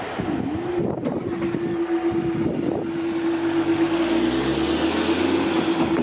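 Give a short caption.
Level crossing barrier mechanism running as the barriers rise after a train has passed.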